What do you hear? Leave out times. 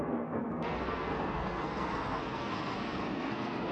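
Jet engine noise of a Tu-22M3 bomber's twin NK-25 turbofans.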